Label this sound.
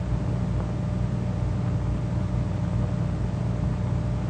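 boat whistle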